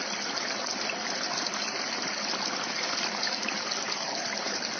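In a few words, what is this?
waterfall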